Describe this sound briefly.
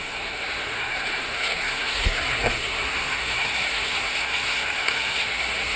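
River water rushing over a weir: a steady hiss of white water that grows a little louder.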